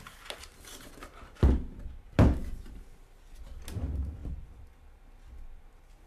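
Metal vacuum-tube amplifier chassis being turned over by hand and set down on a wooden tabletop: a few dull thumps and knocks, the two loudest close together about one and a half seconds in, with smaller handling rattles between.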